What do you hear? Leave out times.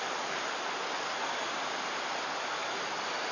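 Steady outdoor ambience: an even, hiss-like rush with faint thin high-pitched tones running through it and no owl calls.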